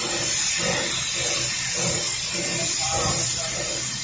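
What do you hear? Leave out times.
A stationary steam locomotive hissing steam.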